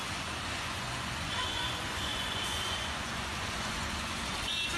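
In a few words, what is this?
street traffic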